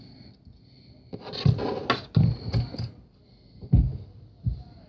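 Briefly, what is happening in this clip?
Clear plastic parts bags crinkling and rustling as they are handled, in four bursts with quieter gaps between.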